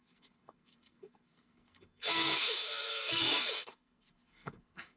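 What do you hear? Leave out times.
Hands working with boards and strips of tape on a wooden base: many small taps, clicks and rustles.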